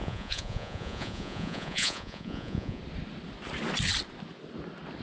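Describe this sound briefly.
Skis running through fresh powder snow, a steady hiss with wind on the microphone, broken by three brief sharp sounds.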